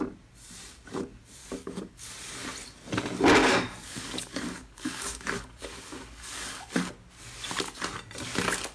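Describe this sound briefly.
Hands pressing, squeezing and kneading thick slime, giving a dense run of irregular crackles, pops and squishes.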